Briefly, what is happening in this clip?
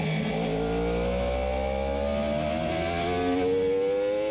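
2015 Yamaha R1's crossplane inline-four racing engine at full speed, heard from onboard over wind rush.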